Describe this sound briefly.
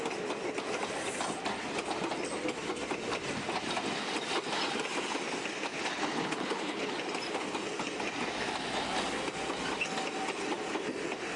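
Steam-hauled passenger train running by. A steam locomotive comes on at the head of its train.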